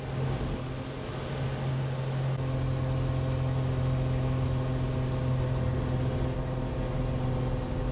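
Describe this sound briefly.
Light aerobatic plane's engine heard from inside the cockpit, a steady drone.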